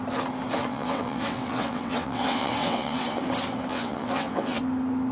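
Ratchet wrench working a fuel-tank mounting bolt loose on a Honda CRF230F: a run of about a dozen short ratcheting rasps, roughly three a second, which stops about four and a half seconds in.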